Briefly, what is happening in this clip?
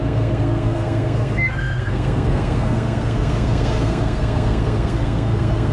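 Claas Tucano 580 combine harvester's engine running.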